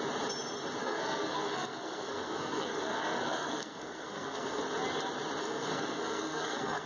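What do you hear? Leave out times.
Polypropylene twine extrusion line running: a steady, even mechanical noise from its motors and rollers, with no distinct rhythm.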